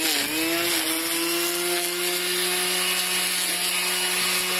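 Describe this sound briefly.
String trimmer running at full speed, its motor pitch dipping briefly several times as the line cuts into grass and brambles.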